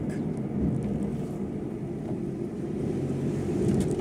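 Car cabin noise while driving: the engine and tyres make a steady low rumble heard from inside the car.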